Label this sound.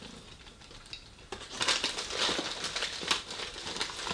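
bag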